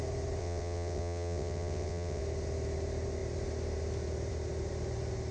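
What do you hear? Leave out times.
Piper Arrow's piston engine and propeller running steadily, heard from inside the cabin on final approach to land.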